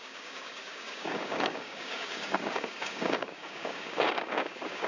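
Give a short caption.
Pullman coaches running past on jointed track, their wheels clattering in an uneven run of clicks and knocks.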